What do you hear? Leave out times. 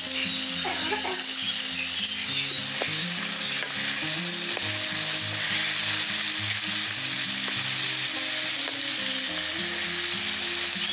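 Batter-coated balut eggs deep-frying in a wok of hot oil, sizzling and bubbling.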